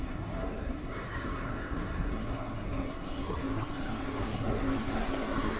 essen, main station, track 9
Am HBF Gleis 9. Ein Zug fährt heran und brenst langsam ab.
A train driving in the station and stopping slowly.
Projekt - Stadtklang//: Hörorte - topographic field recordings and social ambiences
Essen, Germany, 9 June 2011, ~22:00